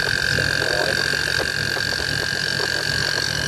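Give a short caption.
Panasonic inverter air conditioner's outdoor unit running: a steady low hum from the compressor and fan, with a thin steady high whine over it.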